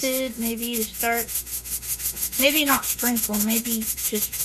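Chocolate sprinkles rattling in a plastic shaker bottle shaken fast and evenly over a cake, about eight rattles a second. A voice hums short notes over the shaking.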